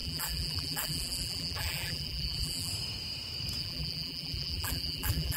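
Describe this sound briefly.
Crickets trilling steadily, a continuous high-pitched chorus at two pitches.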